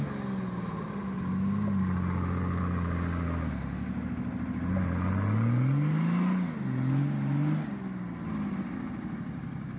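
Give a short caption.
Off-road vehicle's engine revving up and down over and over.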